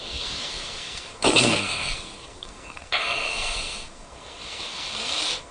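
A person breathing heavily in and out close to the microphone, in rushes of about a second each, with a bump of handling noise about one and a half seconds in.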